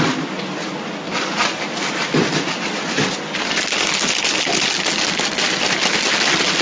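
Young puppies' paws and claws scratching and pattering on a towel in a plastic kiddie pool as they play-wrestle, a few scattered scrapes at first, then a busy run of rapid scratching from about halfway through.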